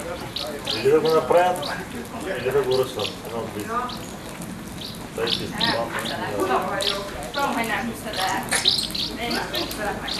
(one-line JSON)
{"title": "Buzludzha, Bulgaria, Drone - In front of Buzludzha - monologue binaural", "date": "2019-07-15 15:47:00", "description": "A security man is reasoning on Bulgarian about the building and the state of the society in Bulgarian. The swallows are singing, some cars in the background of austrian tourists... this recording is made more or less at the same time like the other one with binoural in ear microphones...", "latitude": "42.74", "longitude": "25.39", "timezone": "Europe/Sofia"}